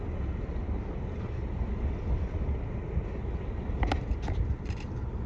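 Wind buffeting the microphone on a boat on open water: a steady low rumble that rises and falls, with a couple of short, sharp knocks about four seconds in.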